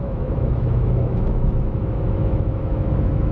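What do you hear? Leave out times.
Tuned Mercedes C63 AMG's 5.5-litre biturbo V8 heard from inside the cabin at high autobahn speed. The engine runs loud and steady under load, its pitch slowly rising in stretches, with a few brief breaks and dips in the sound along the way.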